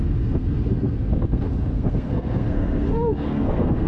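Small open fishing boat underway: its motor running steadily under dense wind buffeting on the microphone and water rushing past the hull. A brief chirp-like call is heard about three seconds in.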